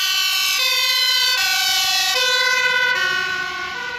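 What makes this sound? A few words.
car crash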